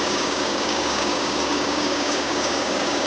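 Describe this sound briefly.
Plasser track-tamping machine running loudly and steadily, with a constant engine and hydraulic hum as its tamping unit works the ballast under the sleepers.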